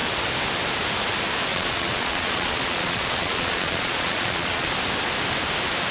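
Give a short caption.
Steady hiss of static from an SDRplay RSP1A receiver in AM mode on the 11-meter CB band, with no station on frequency.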